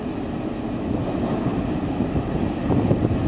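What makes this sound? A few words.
freight train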